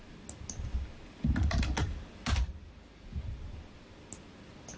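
Computer keyboard being typed on: a quick run of a few keystrokes about one and a half to two and a half seconds in, the last one the loudest, entering the word "THE", followed by a few fainter ticks.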